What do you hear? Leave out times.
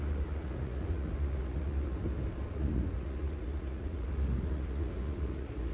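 Road traffic on a city street.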